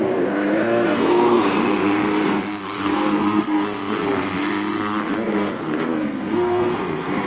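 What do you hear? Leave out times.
Several motocross bikes racing on the track. Their engines rev up and drop off again and again, with more than one bike heard at once.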